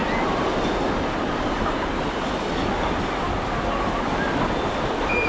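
Ocean surf washing onto the beach: a steady, unbroken rush of breaking waves.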